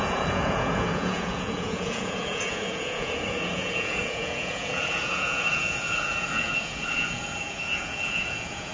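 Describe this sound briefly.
Jet airliner cabin noise.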